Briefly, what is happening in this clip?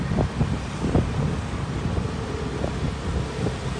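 Small motor scooter engine running steadily under way, with road and wind noise.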